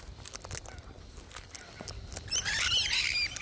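Sulphur-crested cockatoos cracking sunflower seeds in their beaks, a scatter of sharp clicks. About two seconds in, a bird gives a harsh chattering squawk lasting about a second, the loudest sound here.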